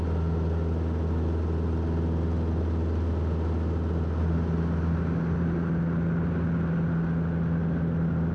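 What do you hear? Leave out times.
Robin 2120 light aircraft's piston engine and propeller running steadily in flight, heard from inside the cockpit along with the rush of air.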